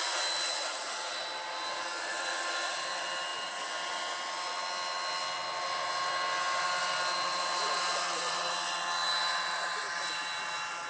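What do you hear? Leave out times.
Electric 700-size scale model helicopter (Lockheed XH-51 replica, 1.6 m rotor) in flight.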